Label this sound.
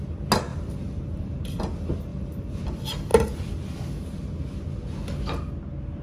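knife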